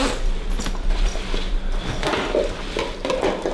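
Zipper on a black bag pulled in several short strokes, with rubbing and handling of the bag.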